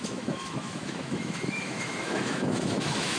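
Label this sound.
wind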